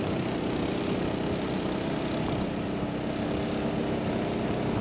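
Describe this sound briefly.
An ATV's engine runs steadily at cruising speed on a paved road, its pitch rising and falling a little, with wind and road noise over it.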